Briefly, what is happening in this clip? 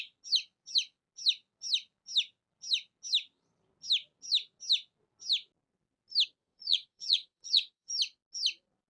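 Domestic chicken chicks peeping.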